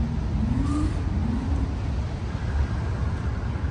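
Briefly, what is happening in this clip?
Outdoor city ambience in the rain: a steady low rumble of distant traffic with an even hiss of rain on wet pavement.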